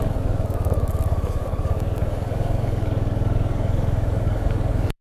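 Yezdi Scrambler's single-cylinder engine running steadily under way, with an even pulse of firing strokes. Near the end it cuts off abruptly for an instant, and a steadier, deeper engine drone follows.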